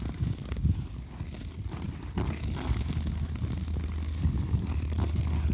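Ice skate blades scraping and gliding over snow-dusted natural ice in repeated strides. A steady low rumble comes in about two and a half seconds in.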